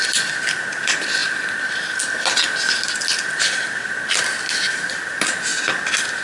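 Paper sticker being peeled slowly off its backing sheet by hand: faint crackles and a dozen or so sharp little ticks spread through, over a steady faint high tone.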